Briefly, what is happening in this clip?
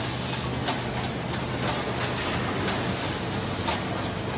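Premade-pouch filling and sealing machines running.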